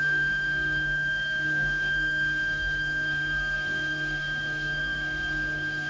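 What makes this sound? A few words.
fuel injection system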